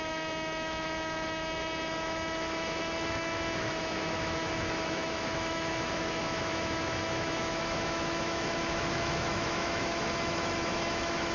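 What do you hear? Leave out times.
Electric motor and propeller of an FPV model aircraft, heard from its onboard camera as a loud, steady whine over wind rush.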